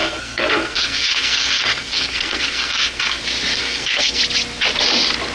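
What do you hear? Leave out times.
Irregular clicks, rustles and light clattering of small objects being handled by hand, with short pauses between bursts.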